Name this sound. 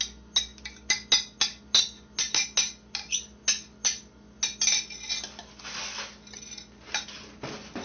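utensil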